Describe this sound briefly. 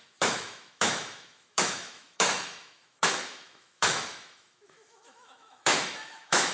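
A baseball bat whacking the sheet-metal body of an old pickup truck over and over, each hit a sharp clang that rings out and fades.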